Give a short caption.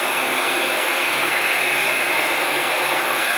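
Handheld electric heat gun blowing steadily, with a low motor hum under the rush of air.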